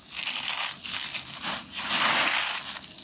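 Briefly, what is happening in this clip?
Dry concrete lumps crunching and crumbling under bare fingers, with loose concrete grit and powder shifting and trickling.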